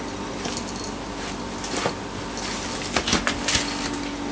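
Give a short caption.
A cat nosing and rummaging among shoes on the floor, making scattered light clicks and jingles in small clusters, like a collar tag, over a faint steady hum.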